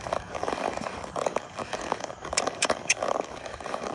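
Hoofbeats of a ridden horse on soft arena dirt, heard as irregular muffled clicks and rustles, with a few sharper ticks about two and a half seconds in.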